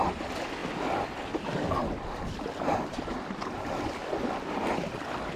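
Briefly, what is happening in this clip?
Choppy sea water rushing and slapping around a paddled sea kayak.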